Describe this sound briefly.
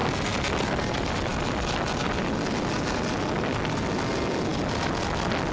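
Small motorbike engine running at road speed, with heavy wind buffeting on the microphone.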